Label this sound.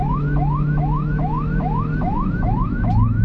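siren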